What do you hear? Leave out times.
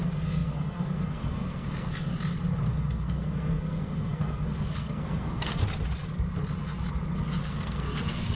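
Outboard motor running steadily at trolling speed, a constant low drone, with irregular bursts of hissing wind and water noise over it.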